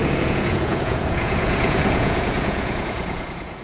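Steady road noise of a semi-trailer truck driving along a highway, fading out near the end.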